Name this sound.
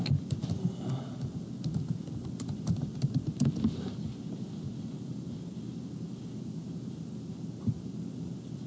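keyboard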